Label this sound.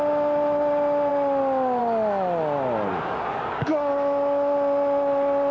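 commentator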